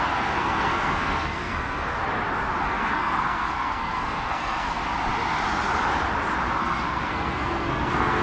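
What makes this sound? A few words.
road traffic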